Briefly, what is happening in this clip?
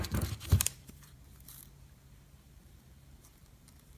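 Fingers handling loose cassette tape at an opened compact cassette.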